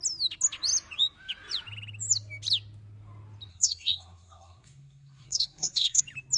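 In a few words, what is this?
canary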